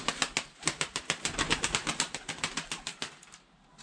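A white Turkish tumbler pigeon, tossed into the air, takes off with rapid wing claps, about nine a second. They die away after about three and a half seconds as the bird flies off.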